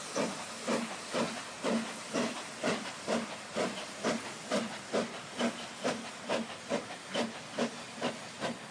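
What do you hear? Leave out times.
Steam locomotive 6024 King Edward I, a GWR King class four-cylinder 4-6-0, working hard with a train.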